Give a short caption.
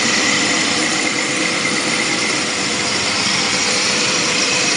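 Electric walk-behind floor grinder dry-grinding bare concrete.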